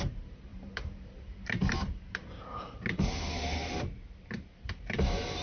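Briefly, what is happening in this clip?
BMW E60 power window motor and regulator driving the glass up in short runs, stopping and starting, with clicks from the door window switch.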